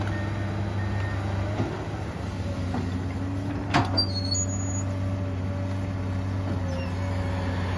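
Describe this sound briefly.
Komatsu PC200-8M0 excavator's diesel engine running steadily at working speed.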